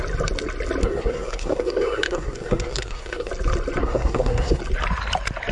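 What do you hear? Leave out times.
Muffled water noise picked up by a camera underwater.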